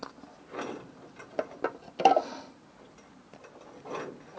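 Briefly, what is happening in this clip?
Metal hand tools working on the motorcycle's bolts: irregular sharp clicks and several short scraping strokes.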